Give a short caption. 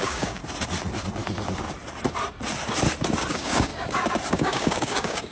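A dog in winter boots stepping on packed snow and ice: irregular crunching steps and knocks.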